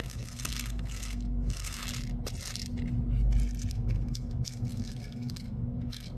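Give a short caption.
Small nail-art rhinestones clicking and rattling against each other and a plastic triangle sorting tray as fingers tilt and stir them, in uneven bunches of small clicks.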